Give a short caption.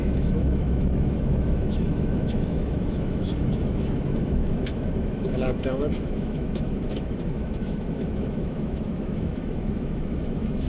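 Engine and road rumble inside a moving bus.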